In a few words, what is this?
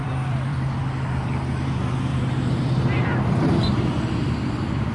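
motor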